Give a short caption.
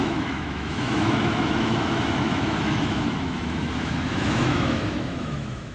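Toyota LandCruiser 80 Series engine revving hard in several surges, its pitch climbing and falling, as the truck struggles up a slippery muddy climb without making it; the driver puts the failed climb down to the truck hanging up on its diffs.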